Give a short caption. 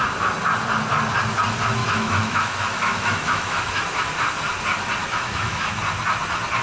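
Model trains running on the layout's track: a steady fine rattle of small wheels on rail with the hum of the locomotives' electric motors.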